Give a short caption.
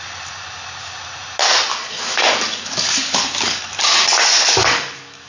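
Cardboard phone box pieces being handled.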